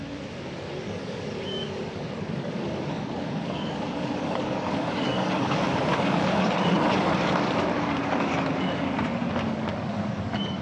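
Miniature railway train running past: the locomotive's motor hum and the wheel noise on the rails grow louder to a peak about two-thirds of the way in, then ease off.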